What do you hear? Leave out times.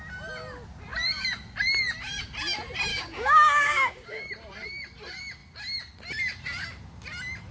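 A flock of gulls calling, many short arched cries one after another.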